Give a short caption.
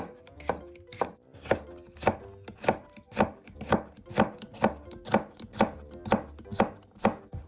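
Chef's knife mincing a green bell pepper on a plastic cutting board.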